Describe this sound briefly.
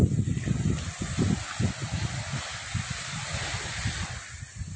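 Wind buffeting the microphone in irregular low rumbles, over the hiss of small waves washing onto a sandy beach.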